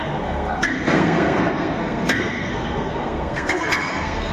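Hand tools and steel pump parts clinking on a metal workbench: a few sharp metallic clinks about a second and a half apart, over the steady background noise of a large workshop.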